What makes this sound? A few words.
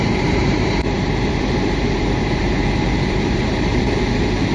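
train horn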